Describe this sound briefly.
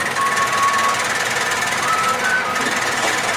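Metal-working lathe running steadily, turning a white plastic rod with a cutting tool: a constant machine hum and whine.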